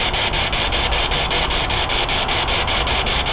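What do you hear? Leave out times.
Spirit box sweeping through radio stations.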